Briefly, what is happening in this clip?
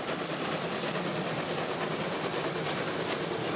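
Steam train working hard up a grade, its exhaust and running noise growing steadily louder as it comes nearer.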